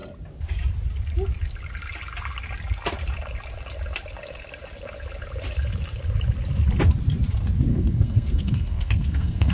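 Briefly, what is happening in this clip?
Water running in short spells, with small clicks and knocks as boiled duck eggs are handled in a ceramic bowl.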